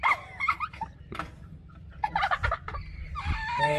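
People laughing and shrieking in short excited bursts, with a longer high cry that falls in pitch near the end.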